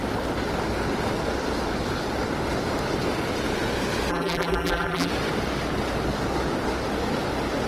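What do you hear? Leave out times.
Steady loud rush of river water churning below a weir, an even hiss with no breaks.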